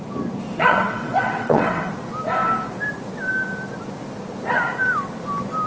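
Short animal calls three or four times, with thin whistled notes between them and a sharp click about two seconds in, over a steady low hum.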